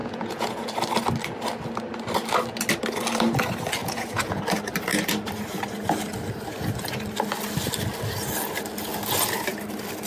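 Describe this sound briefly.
A cardboard shipping box being handled and opened by hand, with many sharp taps and knocks on the cardboard.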